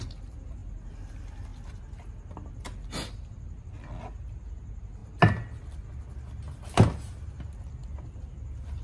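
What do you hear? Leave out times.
Sharp clicks and knocks of tableware on a dining table, four in all.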